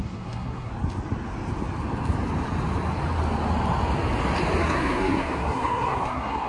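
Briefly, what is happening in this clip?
Street traffic.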